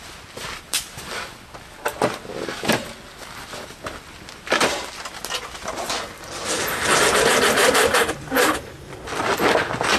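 Camping gear being handled on the ground: scattered knocks and clicks from a black plastic hard case being moved, with a rapid, evenly spaced run of clicks from about six and a half to eight seconds in, then more clicking near the end.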